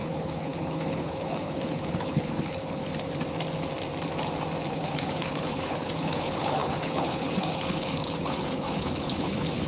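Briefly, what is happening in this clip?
A 00 scale model goods train running by: the model locomotive's small electric motor and the wagons' wheels clicking and rattling along the track, over a steady hum.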